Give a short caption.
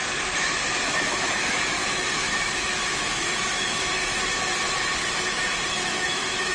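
A freight train of empty stanchion log wagons rolls past behind a locomotive. Dense rumble of wheels on rail.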